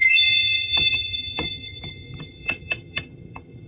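A bright, bell-like ding rings out and fades over about a second and a half, followed by a scattering of light clicks and taps.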